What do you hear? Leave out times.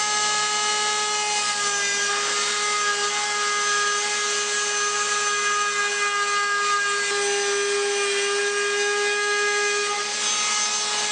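Ryobi trim router running steadily as its bit cuts the edge of a pine disc.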